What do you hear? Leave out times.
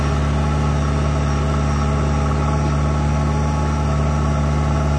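Diesel engine of a JCB 3DX backhoe loader running steadily at a work site. Its note and level shift a few times as the load changes.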